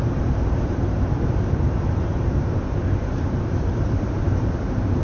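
Steady outdoor city ambience: an even low rumble with a light hiss above it, with no distinct events.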